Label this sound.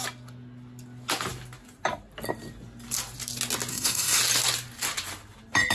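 cordless drill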